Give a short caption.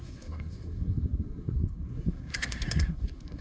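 A spinning rod and reel being handled.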